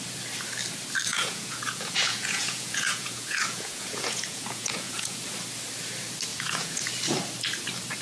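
Toy poodle crunching and chewing a raw carrot: a string of irregular sharp crunches, the loudest about a second in, with smaller chewing crunches after.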